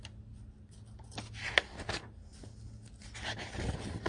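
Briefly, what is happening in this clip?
Handling noise from a camera left recording: fabric or hands rubbing and scraping against the covered microphone in irregular rustles, with sharp knocks now and then, over a low steady hum.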